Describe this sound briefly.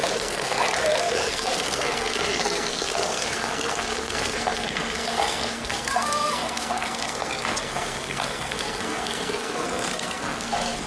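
Spa spring water trickling steadily from a snake-shaped drinking spout into a metal basin, with passers-by talking.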